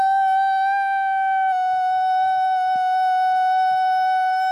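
A man's voice holding one loud, high, steady note, with a slight drop in pitch a little under two seconds in: a single sustained vocal tone.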